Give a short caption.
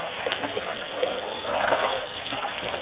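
Waterhole ambience around elephants in wet mud.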